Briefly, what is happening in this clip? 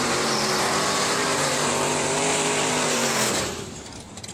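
V8 engines of two classic Plymouth drag cars revving, launching and accelerating down a drag strip. The engine pitch climbs and drops repeatedly through the gear changes.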